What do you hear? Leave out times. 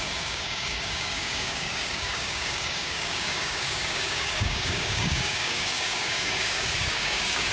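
Steam locomotive rolling slowly toward the listener, a steady hiss of steam over a low rolling rumble, growing gradually louder as it nears.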